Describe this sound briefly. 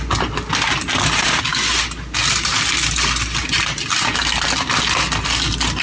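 Aluminium foil crinkling and crackling as hands fold and press the edges of a foil packet shut: a dense run of small irregular crackles.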